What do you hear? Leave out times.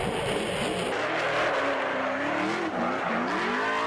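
Ford Mustang RTR drift car's engine revving up and down hard through drifts, with tyre squeal. The sound jumps from shot to shot.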